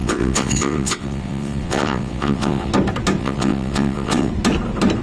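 Hammer striking a steel drift held against a rusted-in suspension control-arm bolt: a few quick light taps, then steady blows about three a second from about two seconds in. The bolt is seized in its bush by rust.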